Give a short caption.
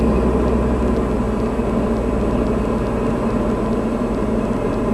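Steady drone of the Diamond DA40's engine and propeller inside the cabin, at reduced power during the landing flare.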